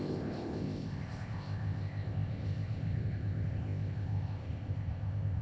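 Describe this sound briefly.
Airbus A321XLR's twin turbofan jet engines running: a loud steady rush with a high whine.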